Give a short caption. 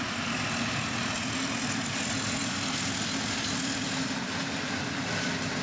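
Steam-hauled train passing on the line.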